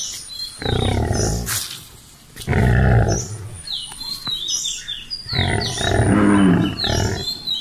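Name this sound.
cow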